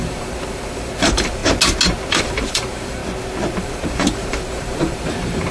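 Clicks and clacks of the RCA Victor 65U record changer mechanism as its metal wheel is forced round by hand. There is a quick run of about eight, loudest about one and a half seconds in, then a few faint ticks. The mechanism is stiff and gummed up, incredibly hard to turn.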